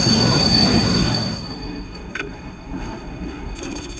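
Train running past with a rumble and a steady high squeal of wheels on rail, fading out after about a second and a half. Then a short beep, and a run of quick clicks near the end.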